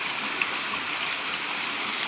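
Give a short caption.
Small rocky mountain stream rushing and splashing over stones in a little cascade: a steady, even rush of water.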